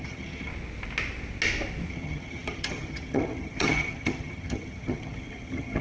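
Screwdriver backing screws out of an air cooler's plastic blower cover: faint, irregular clicks and ticks of the tool and screw against the plastic housing, a few bunched together about three and a half seconds in.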